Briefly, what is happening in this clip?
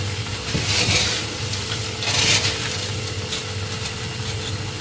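A wooden spatula stirring peanuts in a frying pan.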